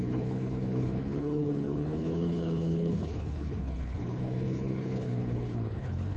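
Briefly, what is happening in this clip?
Side-by-side UTV engine revving up and dropping back over and over as the throttle is worked.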